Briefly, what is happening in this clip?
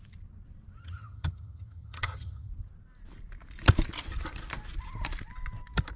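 Several sharp knocks at irregular intervals.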